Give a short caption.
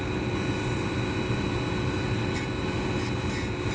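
Small rotary tool with a cut-off disc running steadily, and steel safety-pin wire ground against the spinning disc.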